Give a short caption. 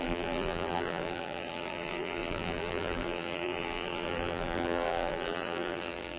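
Electric demolition hammer with a chisel bit hammering at concrete and broken tile rubble.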